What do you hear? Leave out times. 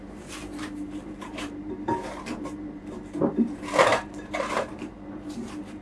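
Cling film being handled and stretched over a glass mixing bowl of bread dough, crinkling, among knocks and clatters on the kitchen counter.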